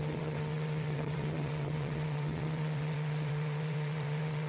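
A small boat's engine running steadily at cruising speed, with water rushing past the hull.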